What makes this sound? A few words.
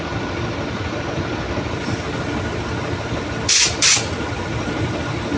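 air blow gun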